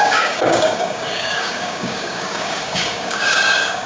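Two brief knocks as a small compressor control box is handled on a table, then quiet room tone.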